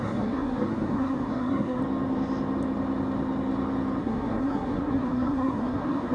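A steady low mechanical hum over an even hiss, unchanging throughout.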